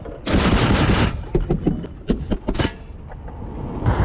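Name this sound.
autocannon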